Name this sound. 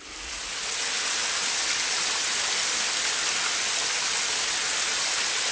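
waterfall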